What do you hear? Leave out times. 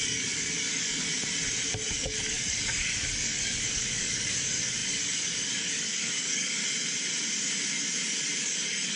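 Loud, steady rush of air through a hyperbaric decompression chamber's valves as its pressure is changed.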